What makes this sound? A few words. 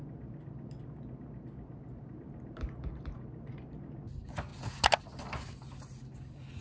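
water tap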